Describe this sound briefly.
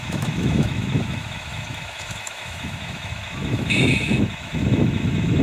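Radio-controlled tracked loader running as it moves along the dirt, with steady high motor whine over an uneven low rumble.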